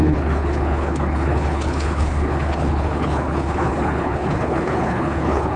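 Steady noise of a moving vehicle heard from inside: an even low rumble with a hiss over it, unchanging after a cut shortly after the start.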